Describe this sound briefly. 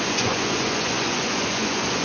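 Steady rush of running water.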